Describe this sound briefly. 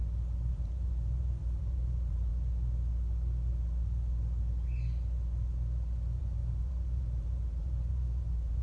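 Hampton Bay ceiling fan running steadily: a low, even hum and rumble from the motor and the moving air.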